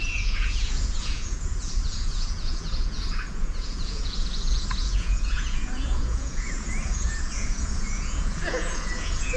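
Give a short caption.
Several birds singing and chirping, many short calls overlapping, over a low steady rumble.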